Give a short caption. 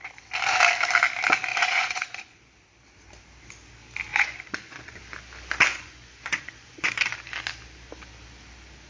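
Clicks and taps from a small plastic bottle and its screw cap being handled and twisted.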